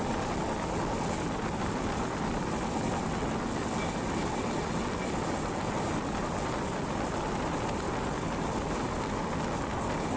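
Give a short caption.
Express passenger train running at speed, heard at an open coach window: a loud, steady rush of running noise from the wheels on the rails and the air going past, with no let-up.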